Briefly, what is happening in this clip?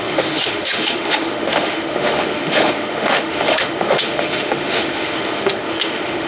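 Palette knife scraping and dabbing thick white texture paste across a canvas: irregular short scrapes and clicks, over a steady low hum.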